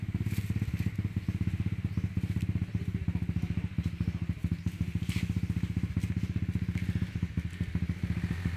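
Dirt bike engine idling steadily, a low, even throb with no revving.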